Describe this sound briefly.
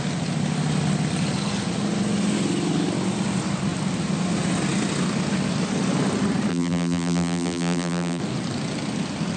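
A steady procession of large touring motorcycles and a three-wheeled motorcycle trike riding past one after another at low street speed, their engines running in a continuous low drone that swells and eases as each bike goes by.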